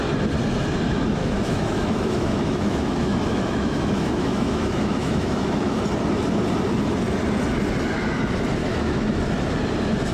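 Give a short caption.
Container freight train hauled by an E189 electric locomotive passing through a station.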